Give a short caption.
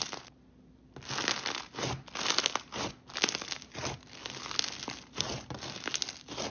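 Crunchy white-glue slushie slime being squeezed, pressed and ripped apart by hand, giving dense, irregular crackling and crunching as the beads in it pop and shift.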